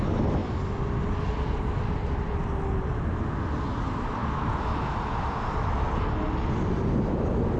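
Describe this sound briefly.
Steady wind rush over the microphone of a rider at speed on an electric motorcycle, with a faint whine that rises and falls a few times.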